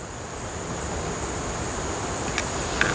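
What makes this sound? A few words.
insects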